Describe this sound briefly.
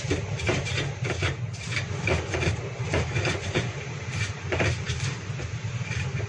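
Stone pestle grinding and crushing spices in a mortar (Indonesian ulek): an uneven run of scraping, rubbing strokes and small knocks as garlic, shallots and pepper are pounded toward a smooth paste.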